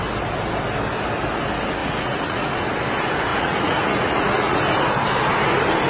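Steady rushing noise on a body-worn camera's microphone, with one faint click about two and a half seconds in.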